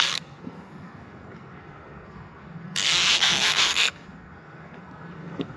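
Baitcasting reel rasping in two bursts of about a second each, one at the very start and one about two and a half seconds in, while a hooked fish pulls against the hard-bent rod.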